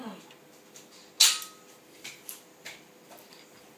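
Handling noises as a charger plug and cable are moved about: one sharp click about one and a half seconds in, then a few lighter ticks, over a faint steady hum.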